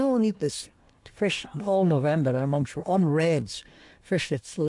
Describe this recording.
Field interview with George Purvis, skipper at Paxton netting station, one of the last two netting stations on the River Tweed in the Scottish Borders. George talks about reading the river, the fish and the wind, and his many years' experience of net fishing.